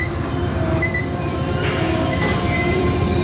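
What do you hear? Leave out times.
An Amtrak passenger train, led by a GE P42DC diesel locomotive, passes at speed.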